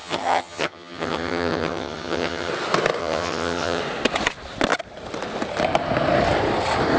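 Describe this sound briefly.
Skateboard wheels rolling on smooth concrete, a steady rushing noise broken by sharp clacks of the board striking the ground. The sound cuts off abruptly several times and picks up again.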